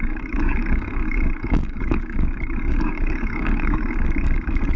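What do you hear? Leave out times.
Mountain bike riding over a dirt trail: a steady rumble of tyres and rattling bike parts, with frequent sharp clicks and knocks. It starts abruptly as the ride gets under way.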